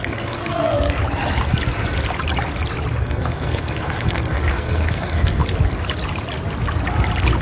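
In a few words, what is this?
water splashing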